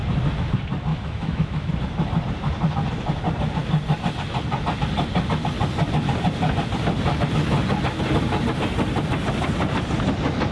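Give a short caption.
Loose-coupled goods wagons rolling slowly past, their wheels clicking and clanking over the rail joints.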